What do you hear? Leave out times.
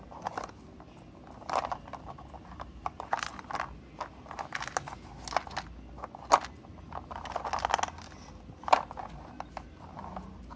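A plastic toy tractor-trailer handled and moved over a carpet: scraping and rustling.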